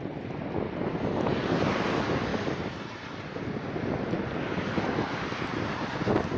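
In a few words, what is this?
wind noise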